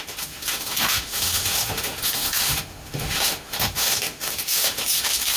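Foil booster-pack wrappers and Pokémon trading cards being handled, crinkling and rustling in short, irregular crackles.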